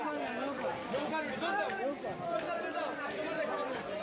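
Several people talking over one another at once, a steady babble of voices, with a few short sharp knocks.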